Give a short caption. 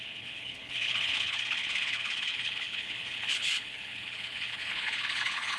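HO scale model freight train running along the layout: the wheels of the cars clatter steadily over the track, over the Alco C425 locomotive's sound-decoder diesel sound.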